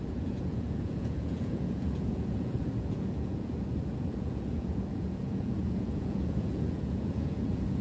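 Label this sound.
bus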